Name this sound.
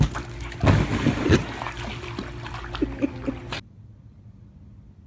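water splashing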